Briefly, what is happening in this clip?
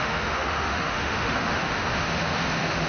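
Minibuses and cars driving through standing floodwater on a road: a steady rushing of tyres throwing up spray, with a low engine hum underneath.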